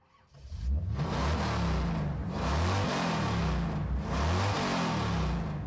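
Holden Commodore's 6.2-litre LS3 V8 revving, its pitch rising and falling again several times. It starts about half a second in and is loud from about a second in.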